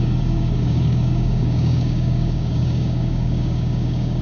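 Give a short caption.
John Deere 4WD tractor's diesel engine running steadily under load as it drives a 6.5-foot rotavator through a flooded field, slowly growing fainter as the tractor moves away.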